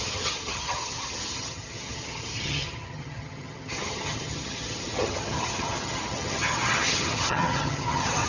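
Compressed air hissing from a car-wash air hose as it blows water off the car's rear bumper. The hiss dies away about one and a half seconds in and starts again about three and a half seconds in. A single sharp thump comes near the end.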